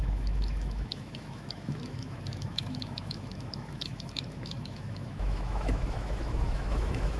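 Muddy floodwater rushing over stones and through scrub, with wind buffeting the microphone as a low rumble that eases after about a second and returns about five seconds in.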